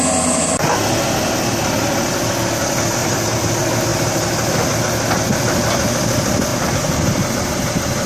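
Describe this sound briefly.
Wheeled excavator's diesel engine running while a rotating stone grab handles boulders, under a steady high hiss, with occasional knocks of rock.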